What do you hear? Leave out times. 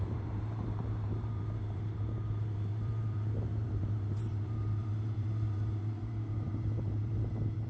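Crawler pile-driving rig running with a steady low mechanical drone and no hammer blows, its pitch holding level throughout.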